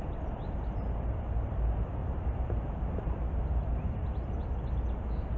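Outdoor garden ambience: a steady low rumble with faint, high bird chirps scattered through it.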